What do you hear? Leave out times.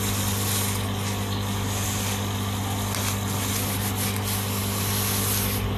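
Steady low electric buzz of an aquarium pump.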